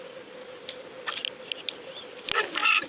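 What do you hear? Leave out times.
A few sharp clicks and knocks with short bursts of crackling, heard underwater over a steady faint hum.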